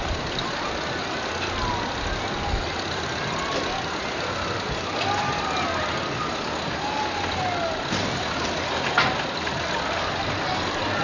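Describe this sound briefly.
Indistinct voices of a crowd, with some higher calls, over a low rumble that comes and goes.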